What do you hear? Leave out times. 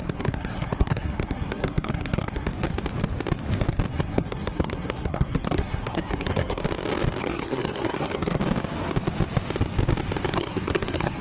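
Aerial fireworks display by Pirotecnia Valenciana: a dense, continuous barrage of bangs and crackling.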